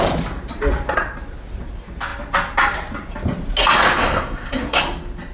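Steel cut-and-thrust swords clashing in an irregular run of sharp metallic strikes with brief ringing. The longest, loudest burst of clatter comes about three and a half seconds in.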